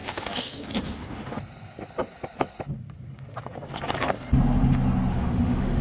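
A car tyre rolling slowly over small objects on asphalt and crushing them, with bursts of crackling and crunching and scattered sharp clicks. From about four and a half seconds in, a steady low hum of the car's engine takes over.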